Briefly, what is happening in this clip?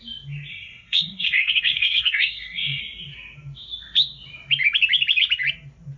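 Red-whiskered bulbul singing.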